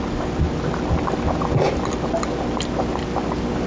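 Java macaque chewing a mouthful of pot roast, her cheek pouches stuffed full: quiet wet clicks of jaw and lips, with one louder one a little under two seconds in.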